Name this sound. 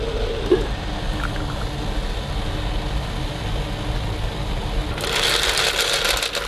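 cooking sounds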